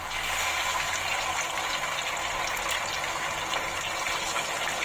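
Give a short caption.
Quail pieces deep-frying in a pot of hot oil.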